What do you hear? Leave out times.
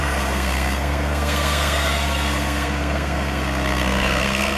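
Diesel engines of a Bobcat S130 skid-steer loader and a JCB backhoe loader running as the machines work.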